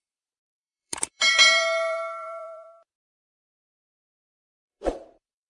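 A few sharp clicks, then a bright bell-like ding that rings for about a second and a half and fades, followed by a short dull knock near the end.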